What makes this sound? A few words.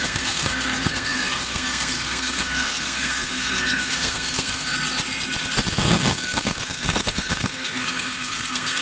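sanding machine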